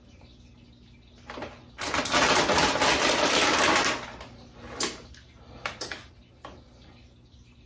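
Plastic shredded-cheese bag crinkling and rustling for about two seconds as a hand works in it, followed by a few short crinkles.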